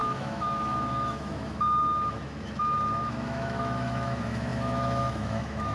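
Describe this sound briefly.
Diesel engine of a compact track loader running steadily.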